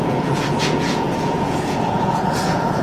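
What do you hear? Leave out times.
Commuter train running on the rails, heard from inside the carriage: a steady rumble with scattered sharp clicks from the wheels and track.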